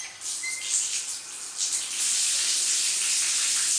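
Water starts running from a bathtub faucet into the tub, building up over about two seconds to a steady, full flow.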